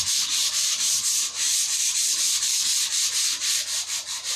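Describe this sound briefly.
Hand sanding.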